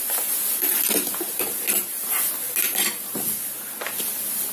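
Several light clicks and knocks of plastic measuring spoons against a glass mixing bowl and tabletop as they are handled and set down, mostly in the first three seconds.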